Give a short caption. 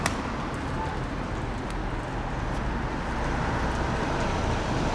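City street traffic noise, a steady wash of passing cars.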